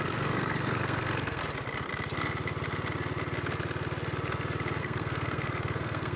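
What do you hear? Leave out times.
Motorcycle engine running steadily while ridden along a dirt footpath.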